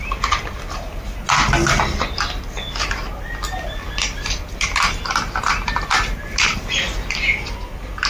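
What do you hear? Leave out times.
Light plastic clicks, taps and short squeaky scrapes as a toy screwdriver and toy spanner work on a plastic toy backhoe tractor and its parts are fitted together.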